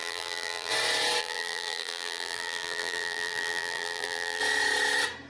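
Small homemade 12 V battery-powered electric air pump running steadily at full load while it inflates a bicycle tyre, a high-pitched mechanical whine over its motor buzz. About five seconds in it cuts off suddenly, the automatic pressure switch stopping it at its set pressure.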